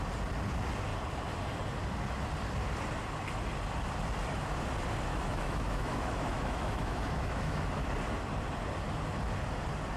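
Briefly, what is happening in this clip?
Long freight train of autorack cars rolling past close by: a loud, steady rumble of steel wheels on rail.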